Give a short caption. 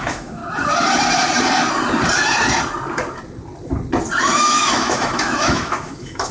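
TurtleBot's drive motors whining in spurts, the pitch rising and falling as the robot starts, stops and turns to follow the ball, with a few light knocks in between.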